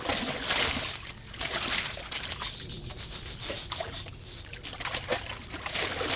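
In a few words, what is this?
dog splashing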